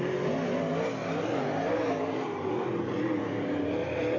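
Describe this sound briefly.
Several dirt late model race cars' V8 engines at racing speed, overlapping, their pitch rising and falling again and again as the cars lift for the turns and accelerate out of them.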